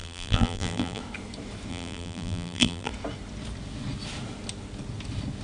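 A few faint clicks and taps from hand work on an Icom IC-201 transceiver as its main tuning knob is turned, over a low steady hum.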